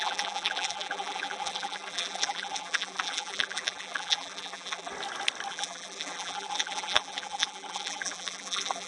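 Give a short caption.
Underwater ambience heard through a camera held below the surface.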